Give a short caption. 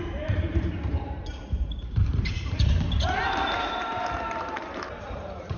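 A volleyball rally in a large, echoing gymnasium: repeated sharp hits of the ball and its bounces on the court, with players shouting calls to each other.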